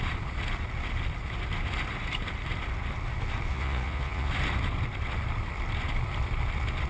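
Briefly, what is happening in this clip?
Steady wind rush and rolling rumble of a land yacht under sail across a hard dry lake bed, picked up by a camera mounted on the craft, swelling a little in strength now and then.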